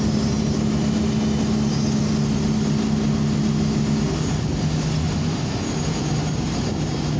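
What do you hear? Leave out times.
An ENC transit bus's engine and drivetrain heard from inside the cabin.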